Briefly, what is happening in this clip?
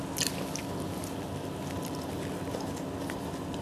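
Close-up chewing of a soft bread roll, with a bite and scattered wet mouth clicks.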